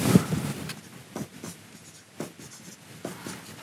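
Dry-erase marker writing on a whiteboard: faint, short strokes at irregular intervals as words are written out.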